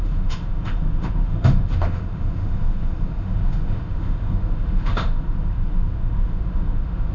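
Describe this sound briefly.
Cab of a GVB 15G tram (CAF Urbos 100): a steady low rumble with scattered clicks.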